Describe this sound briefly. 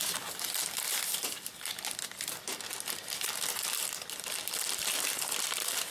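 Clear plastic wrapping crinkling and crackling as it is pulled off a new replacement laptop keyboard, with a few small taps.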